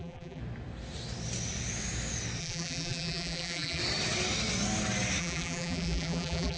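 MJX X600 hexacopter's motors and propellers spinning up as it lifts off from the grass, then whining steadily in flight, the pitch wavering up and down with the throttle.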